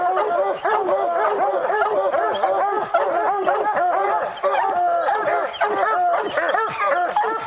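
A pack of bear hounds baying treed at the foot of the tree, many dogs barking and bawling over one another without a break: the sign that the black bear is treed.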